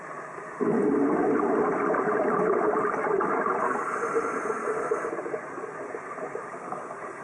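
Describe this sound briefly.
Scuba regulator exhaust bubbles as the diver breathes out.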